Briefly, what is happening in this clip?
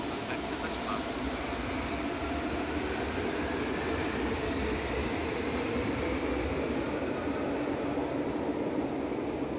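Brasília Metro 1000-series electric train running past along the platform track.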